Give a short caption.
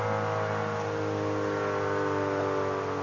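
Sentry 40V2T dual-tone rotating tornado siren sounding its chord, with the pitch sliding slowly and evenly downward.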